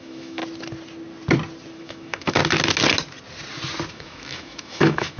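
A deck of tarot cards being shuffled by hand: a short burst of rapid card flutter about two and a half seconds in, with soft taps and slides of the deck before and after it.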